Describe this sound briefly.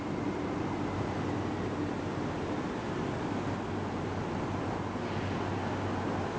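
MTR Tuen Ma line train standing at the platform: a loud, steady rushing noise with a low hum underneath, the sound of its ventilation and on-board equipment running while it waits.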